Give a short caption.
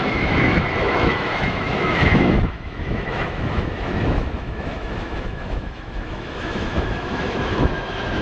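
Airbus A320-214's twin CFM56-5B turbofan engines at approach power as the airliner passes close by on landing.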